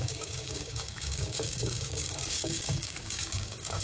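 Boiled pasta shells scraped with a wooden spoon out of a metal colander, dropping into a pot in a soft, irregular patter with a few light knocks of spoon against colander and pot.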